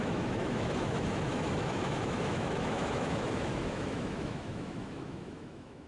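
Steady rush of sea waves breaking, fading away over the last few seconds.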